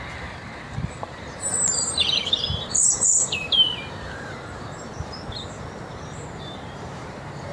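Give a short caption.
Wild birds calling outdoors over a steady background hiss.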